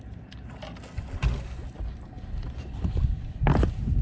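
Knocks and thumps against a fishing boat's deck and side as a hooked bass is landed, with a few louder knocks near the end over a low rumble.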